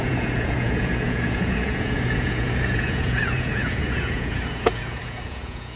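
Outdoor ambience: a steady low rumble with faint bird chirps over it, and a single sharp click about five seconds in. The sound then fades out near the end.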